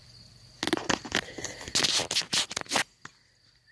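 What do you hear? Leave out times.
Night outdoor sound: a steady high insect trill.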